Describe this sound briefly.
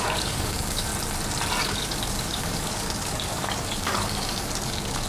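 Potato cutlets in a besan-and-cornflour batter shallow-frying in hot oil: a steady sizzle with occasional crackles.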